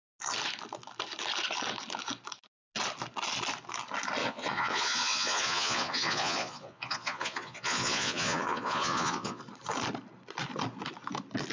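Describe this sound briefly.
Foil trading-card pack wrappers being crinkled and torn open by hand.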